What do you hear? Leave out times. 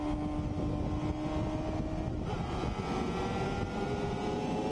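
Honda CBR1000RR Fireblade's inline-four engine running hard from the rider's seat at highway speed.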